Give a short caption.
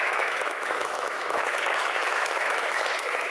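Audience applauding.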